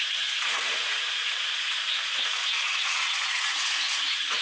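Phak nam vegetables sizzling steadily in a hot wok over a high flame, with a couple of brief knocks.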